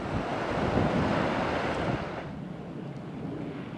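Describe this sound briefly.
Sea surf washing over rocks at the foot of the cliffs, a steady rushing with wind on the microphone.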